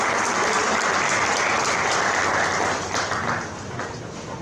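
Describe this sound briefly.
Audience applauding, loud and steady.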